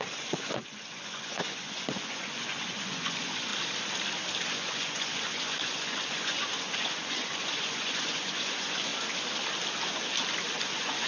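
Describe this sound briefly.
Hail and rain falling steadily, a continuous hiss dotted with faint ticks of stones striking.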